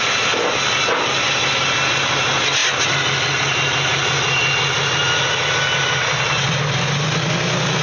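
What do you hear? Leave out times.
Lifted Ram pickup's engine running as the truck rolls down off a trailer and drives across grass.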